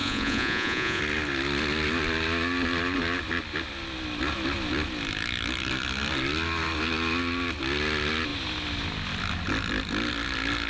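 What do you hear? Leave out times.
Yamaha YFZ450 quad's single-cylinder four-stroke engine at racing pace, its pitch climbing and dropping again and again as it accelerates, shifts and comes off the throttle. Wind rushes over the microphone.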